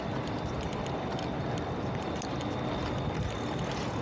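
Wind rumbling over the microphone of a camera carried on a moving electric bike, with scattered light clicks and rattles.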